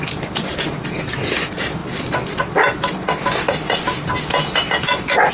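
Tableware clinking at a meal: scattered light clicks and clinks of utensils against bowls and plates, louder and more frequent from about two and a half seconds in.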